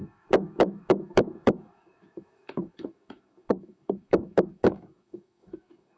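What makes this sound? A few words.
knocking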